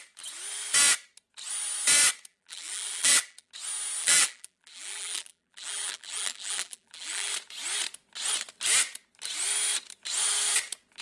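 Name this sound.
cordless drill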